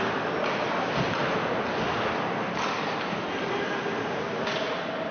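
Ice hockey rink noise: a loud, steady rush with a few sharp knocks, about three seconds in and again near the end.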